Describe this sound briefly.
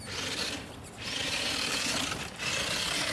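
Traxxas TRX-4 RC crawler's electric motor and gears whining while its tyres crunch and scrape through dry grass and bark mulch, cutting in and out with the throttle in several short gaps.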